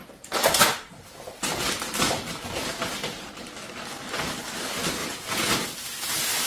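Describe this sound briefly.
Packaging being handled, crinkling and rustling in irregular bursts with short pauses between them.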